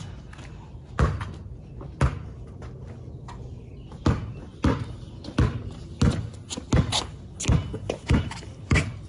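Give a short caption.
Basketball bouncing on pavement: a few scattered bounces.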